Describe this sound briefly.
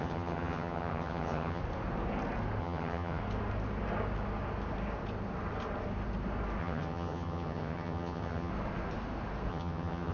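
Steady low rumble of city traffic, with a constant low hum underneath.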